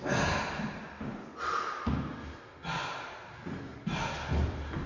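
A man breathing hard through a cardio interval, with several loud, hissy exhales, while his trainers thud on a wooden floor as he jogs.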